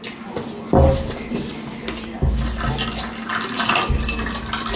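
A person eating, close to the microphone, with a sharp thump about a second in and irregular crackly mouth and food sounds after it.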